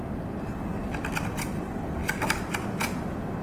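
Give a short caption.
Clear plastic fruit clamshell being handled and flexed in the hands.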